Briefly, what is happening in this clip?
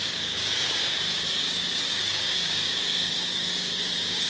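Steady insect chorus: a continuous high-pitched buzz with no break, with a few faint clicks and rustles scattered through it.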